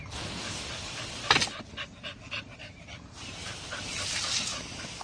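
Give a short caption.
American Bully dog panting close by.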